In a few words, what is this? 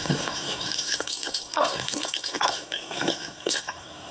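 cat toy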